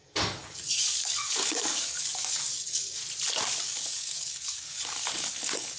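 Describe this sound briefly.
Dry sand-cement powder poured into a steel bowl of water, splashing and hissing as it hits the water.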